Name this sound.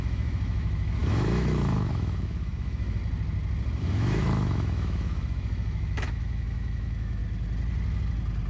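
motorcycle engine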